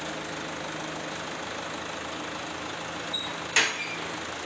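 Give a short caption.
Flatbed tow truck's engine running steadily while its hydraulic bed is being tilted.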